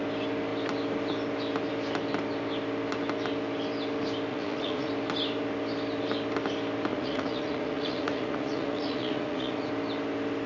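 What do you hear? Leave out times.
A steady mechanical hum with small birds chirping irregularly over it, and a few light clicks.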